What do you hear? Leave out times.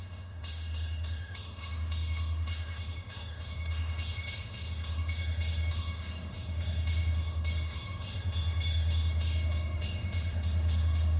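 An EMD SD40-2 diesel locomotive, with its 16-cylinder two-stroke engine, approaching. Its deep engine rumble grows steadily louder as it nears.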